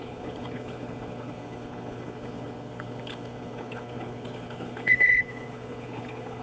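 A Toyota Prius dash chime: a short high beep followed at once by a longer one about five seconds in, as the power button is pressed and the hybrid system comes to READY. A steady low hum runs underneath.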